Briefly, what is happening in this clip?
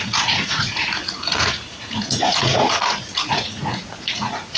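Dog chewing and gnawing a piece of food held between its paws, with irregular wet smacking, licking and sharp gnawing clicks.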